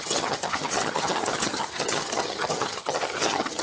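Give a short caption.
Hooves of a team of two draft horses, a Suffolk Punch and a Percheron, walking on a wet gravel drive: a steady, irregular crunching clip-clop of many overlapping steps.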